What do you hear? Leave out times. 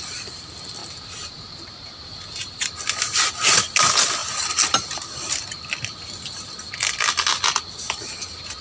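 A fibrous plant stalk is being cut and stripped by hand to get at its edible core.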